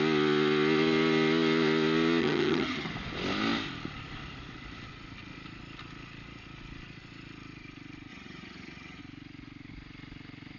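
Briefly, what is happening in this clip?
2010 Yamaha YZ450F dirt bike's single-cylinder four-stroke engine running loud on the throttle.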